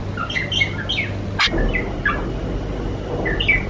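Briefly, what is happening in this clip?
Budgerigar chirping in two bouts of quick, short twittering calls.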